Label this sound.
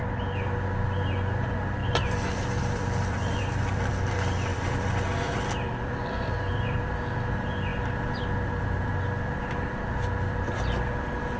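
welding arc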